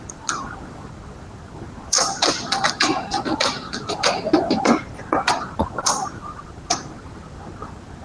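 A quick, irregular run of light clicks and taps, about fifteen in four seconds starting about two seconds in, with a single click before and one after.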